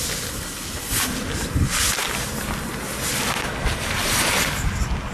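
Cloth rustling as a hooded training jacket is pulled off over the head, with footsteps and a few sharp ticks, about one and a half and three and a half seconds in.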